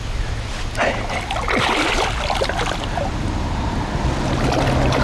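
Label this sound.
fish splashing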